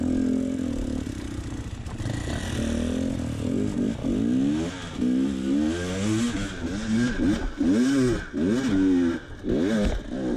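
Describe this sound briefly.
Enduro dirt bike engine revved up and down in short, repeated throttle bursts, the pitch climbing and dropping again and again.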